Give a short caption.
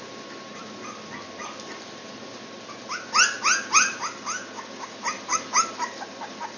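Three-week-old English bulldog puppy whimpering and squealing.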